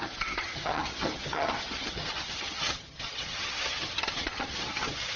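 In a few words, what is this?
aluminium cans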